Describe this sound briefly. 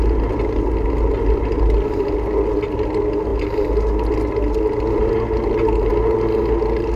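Wind buffeting the microphone of a moving bicycle, a heavy, fluttering rumble, over a steady whir from the rolling bike.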